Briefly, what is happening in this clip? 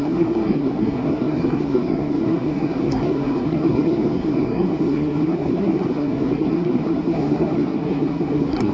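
Jet airliner cabin noise while taxiing.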